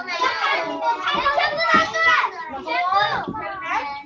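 A class of young children's voices, many calling out at once and overlapping.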